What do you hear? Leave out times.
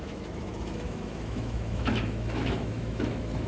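Hooklift truck's diesel engine running steadily as the loaded truck moves off.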